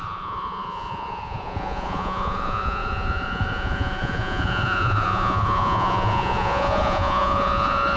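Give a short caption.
Emergency vehicle sirens wailing in slow rising and falling sweeps, growing steadily louder.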